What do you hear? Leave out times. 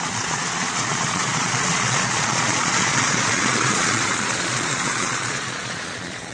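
Muddy rainwater rushing and splashing through a narrow concrete street drain running full with storm runoff, a steady gushing rush.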